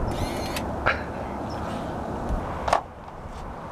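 A compact point-and-shoot film camera winding on after a shot: a short motorised whir of about half a second, followed by a sharp click about a second in and another just before three seconds, over steady outdoor background hiss that drops abruptly after the second click.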